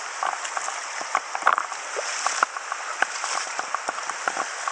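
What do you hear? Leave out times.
Shallow river running.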